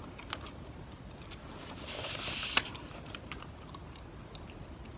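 Soft rustle of a newsprint grocery ad flyer being handled and shifted about two seconds in, ending in a sharp tap, with faint scattered clicks around it.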